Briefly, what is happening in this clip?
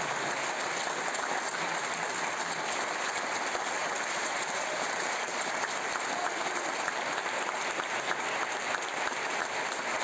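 Audience in a cinema hall applauding steadily, a dense, even clapping that holds without let-up.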